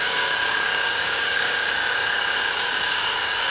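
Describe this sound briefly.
Wood lathe spinning a wooden pepper-mill blank while a parting tool cuts a groove into it: a steady scraping cutting noise over the lathe's steady running tone. It is broken several times by short pauses where the tool is lifted and only the lathe runs.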